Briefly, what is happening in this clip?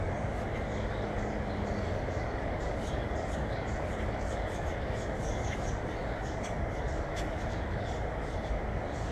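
Steady muffled background rumble.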